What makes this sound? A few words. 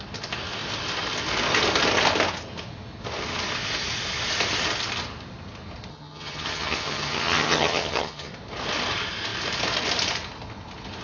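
plastic bag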